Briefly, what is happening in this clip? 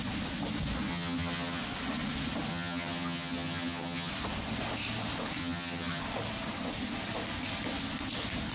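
Footsteps in an underground pedestrian passage over a steady low rumble.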